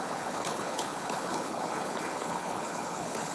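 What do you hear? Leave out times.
Pileated woodpecker chipping into an old dead tree while foraging for food.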